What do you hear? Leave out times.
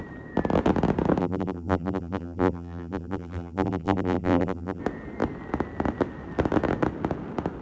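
Aerial fireworks display going off in a dense run of sharp crackling pops and heavier booms.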